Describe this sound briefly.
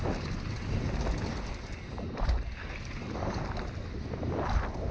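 Mountain bike descending a rocky, gravelly dirt trail at speed: wind buffeting the camera microphone with a steady low rumble, over the crunch of tyres and the rattle of the bike on rough ground.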